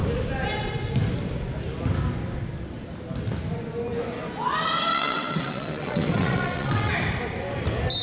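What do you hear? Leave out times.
Basketball game sounds in a large gym: a ball bouncing on the hardwood floor, sneakers squeaking and players and spectators shouting.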